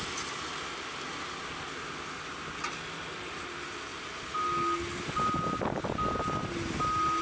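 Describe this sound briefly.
Ballast regulator working the track.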